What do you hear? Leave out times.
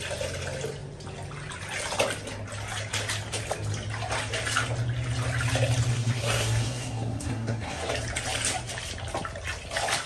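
Clothes being washed by hand in a plastic basin of water: wet fabric sloshing, rubbing and splashing in irregular bursts.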